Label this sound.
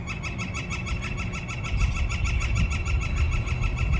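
animal call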